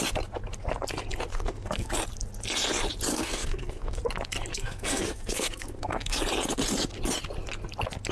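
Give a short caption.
Close-miked eating of pork tail: biting, chewing and pulling the sticky meat and skin off the bone, a dense run of short wet clicks.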